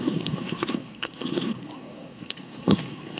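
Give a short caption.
Close-miked biting and chewing of a crunchy white food eaten off a metal spoon: irregular sharp crunches and chewing sounds, some bites much louder than others.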